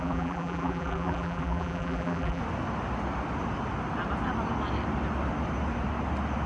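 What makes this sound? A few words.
traffic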